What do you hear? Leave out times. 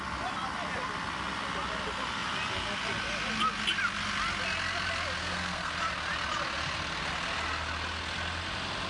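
A passenger vehicle's engine running with a steady low drone.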